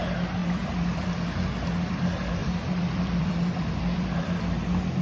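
Shallow creek water rushing steadily over a gravel riffle, with a steady low hum underneath.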